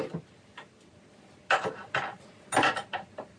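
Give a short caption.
Toiletry bottles and jars being set down and shuffled on the shelves of a bathroom cabinet: a dozen or so separate clacks and knocks at irregular intervals, with short quiet gaps between them.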